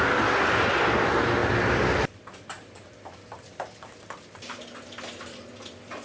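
Steady road and wind noise from riding a bicycle in traffic, cutting off suddenly a little over one and a half seconds in. Then light footsteps on a wooden floor, about two or three steps a second, over a faint steady hum.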